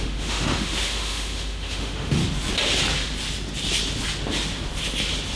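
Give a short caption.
Bare feet shuffling and sliding on tatami mats during aikido practice, with irregular thumps of partners falling onto the mats and the rustle of training uniforms, echoing in a large hall.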